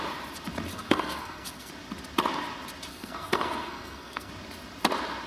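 Tennis serve followed by a rally: sharp racket-on-ball hits about every one to one and a half seconds, five or six in all.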